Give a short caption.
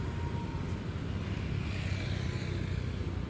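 Steady road traffic noise, with car and motorbike engines running past in a continuous low rumble.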